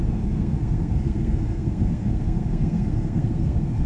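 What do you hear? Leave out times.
Cabin noise of a Boeing 777-300 climbing after takeoff: the steady, loud low rumble of its twin jet engines and airflow.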